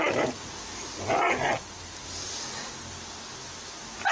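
A dog barking: a bark at the start, another about one and a half seconds in, and a louder one near the end.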